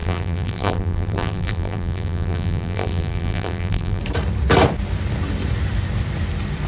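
Silicone spatula stirring and scraping a thick semolina and grated-potato mixture in an aluminium kadhai: scattered soft scrapes and clicks, with one louder knock about four and a half seconds in, over a steady low hum.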